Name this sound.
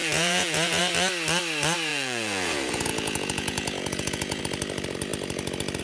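chainsaw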